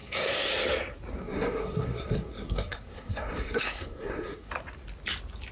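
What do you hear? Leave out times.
Close-miked mukbang eating sounds: a person chewing mouthfuls of rice and chicken gravy with wet smacks and mouth clicks, some crunching, and fingers mixing rice on a plate.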